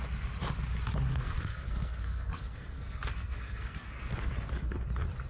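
A bicycle rolling over a wet, rutted dirt lane: scattered knocks and rattles over a steady low rumble of wind on the microphone.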